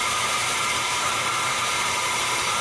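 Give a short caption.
Vertical bandsaw running with a steady whine, its blade cutting small black Delrin parts free from their carrier strip.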